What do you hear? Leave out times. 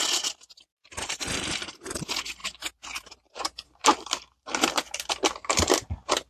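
Plastic flameless ration heater bag and food pouch being handled.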